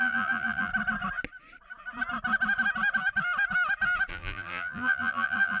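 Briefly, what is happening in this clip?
Loud goose honking: fast, overlapping honks in several long runs, broken by short pauses.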